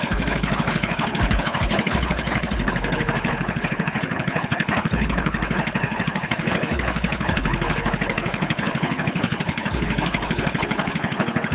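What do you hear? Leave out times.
Small engine of a motorized outrigger boat running steadily at cruising speed, with an irregular low rumble coming and going beneath it.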